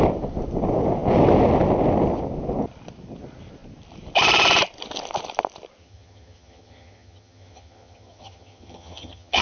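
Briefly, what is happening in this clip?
Systema PTW electric airsoft rifle firing short full-auto bursts.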